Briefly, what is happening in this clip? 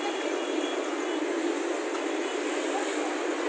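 Steady street traffic noise: an even rush of passing vehicles with no single loud event.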